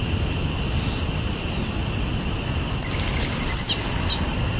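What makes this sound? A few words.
songbird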